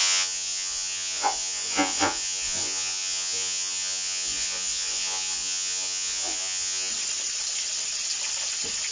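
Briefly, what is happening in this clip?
Oil sizzling in a frying pan: saba bananas frying, with a plastic spatula knocking and scraping against the pan.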